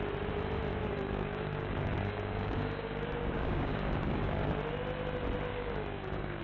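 FPV quadcopter's brushless motors and propellers whining in flight, picked up by the video transmitter's built-in microphone and carried over the analog video link. The whine's pitch sinks and rises several times as the throttle changes.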